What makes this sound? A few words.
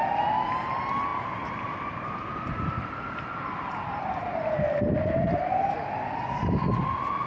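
siren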